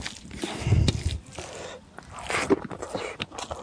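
Eating rice by hand from a steel plate: fingers scraping and squishing rice against the metal, then lifting a handful to the mouth, heard as a string of short scrapes, clicks and mouth smacks with a dull thump about a second in.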